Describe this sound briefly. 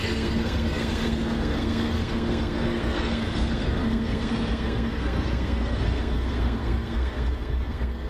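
Freight train of tank cars rolling past on a curve: steady rumble and clatter of steel wheels.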